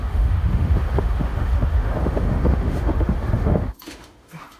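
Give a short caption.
Wind rushing and buffeting past an open car window at driving speed, with a dog's head out in the airstream.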